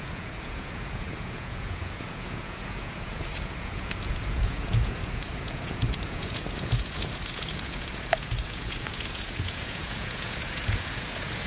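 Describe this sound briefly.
Cured pork neck slices and pineapple rounds sizzling in hot oil in a cast-iron pan over a campfire.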